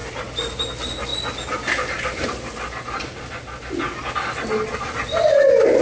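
Dogs at play: steady panting close by, with one short, louder dog vocal sound near the end.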